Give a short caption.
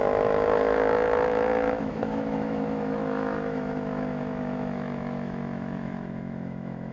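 Kawasaki Ninja 250R parallel-twin engine heard from on the bike while riding.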